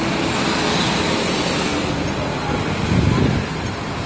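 Road traffic passing on the street below: a steady rush of tyres and engines with wind on the microphone, swelling louder briefly a little after three seconds as a vehicle goes by.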